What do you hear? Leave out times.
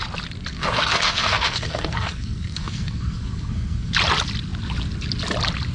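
Shallow muddy water splashing and sloshing in irregular bursts as it is stirred and waded through by hand, over a steady low rumble.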